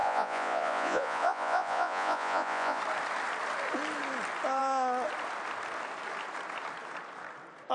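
Conference audience laughing and applauding. A single voice calls out briefly about five seconds in, and the clapping fades away near the end.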